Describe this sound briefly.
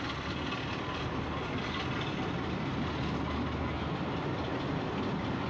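Heritage passenger train passing close by, its coach wheels clicking and rumbling over the rail joints.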